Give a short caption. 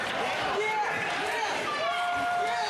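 Spectators shouting and cheering during a scramble at the net.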